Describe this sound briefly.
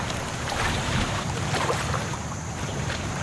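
Steady outdoor background noise, an even rushing hiss, with a few faint short sounds.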